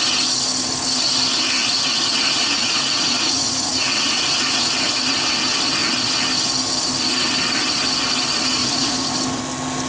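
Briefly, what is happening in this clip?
Chinese mini lathe running with a steady motor whine while a carbide grooving tool cuts into a spinning brass bar.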